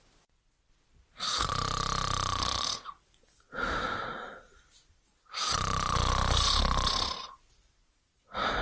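A man snoring: two loud snores with a deep rumble, about four seconds apart, the first starting almost one and a half seconds in, each followed a second later by a shorter, quieter breath.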